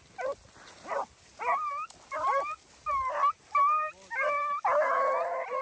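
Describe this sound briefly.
A pack of beagles baying together, several hounds' voices overlapping, the sound of hounds running a rabbit in a field trial.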